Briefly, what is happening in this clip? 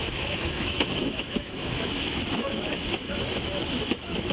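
Steam locomotive running, heard from inside its cab: a loud continuous rumble and rattle with many sharp clicks and knocks.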